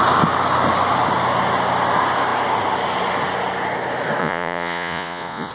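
Tyre hiss of a vehicle driving on a wet road, fading steadily as it moves away, with a few faint footsteps.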